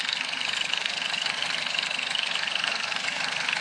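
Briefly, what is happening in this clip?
A vehicle engine idling steadily and evenly, with no revving.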